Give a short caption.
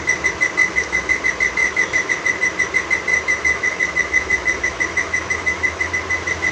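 Baby bird begging while being hand-fed: a steady, rapidly pulsing high call.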